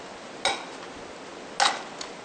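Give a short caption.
A hatchet striking a tree trunk over and over.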